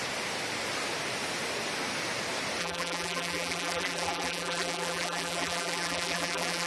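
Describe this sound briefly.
Heavy rain pouring steadily onto trees and foliage, a constant even hiss with no breaks.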